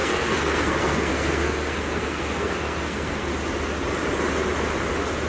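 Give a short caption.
Ocean surf on a rocky shore: a steady rush of breaking waves. A steady low hum runs underneath.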